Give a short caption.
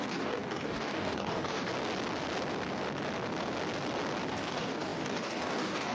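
Loud, steady rush of wind and road noise from a moving car, with wind buffeting the phone's microphone.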